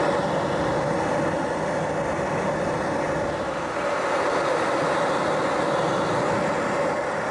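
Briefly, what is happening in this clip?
Steady drone of a helicopter's engine and rotors heard from aboard, with a constant hum that does not change.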